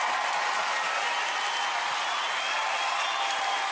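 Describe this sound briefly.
Audience applauding steadily, with voices mixed in.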